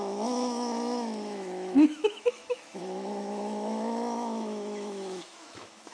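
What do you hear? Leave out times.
Kitten growling over raw chicken, guarding the meat.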